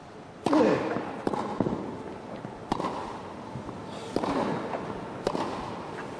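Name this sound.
tennis ball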